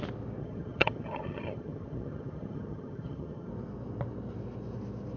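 Steady low hum of an indoor room, with a sharp click about a second in and a fainter click about four seconds in.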